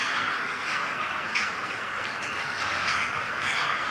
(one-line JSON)
{"title": "Parcul Cișmigiu - Attack of the crows", "date": "2016-08-14 19:47:00", "description": "The crows awaken in the Cismigiu Gardens.\nRecorded using a Tascam DR 22WL.", "latitude": "44.44", "longitude": "26.09", "altitude": "85", "timezone": "Europe/Bucharest"}